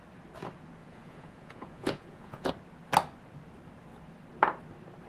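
Thick yellow slime being pressed and squished by hand, giving a handful of short, sharp pops and clicks spaced irregularly over a few seconds.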